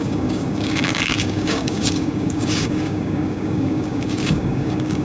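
Husk being peeled off an ear of cooked corn: the leaves tear and rustle in short, faint bursts, the strongest about a second in.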